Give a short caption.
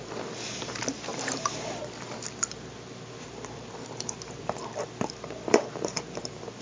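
Close-miked eating sounds: chewing with wet mouth clicks scattered through.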